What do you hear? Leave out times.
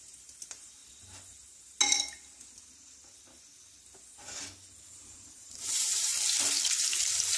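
Batter-coated brown bread sandwiches frying in hot oil in a kadai.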